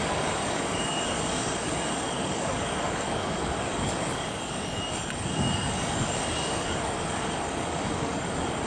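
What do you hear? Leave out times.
Airbus A330-300 jet engines at takeoff thrust: a steady, loud roar with a faint high whine running through it.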